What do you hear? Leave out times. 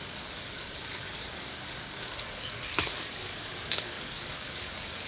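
Digging in forest soil and dry leaf litter while harvesting bamboo shoots.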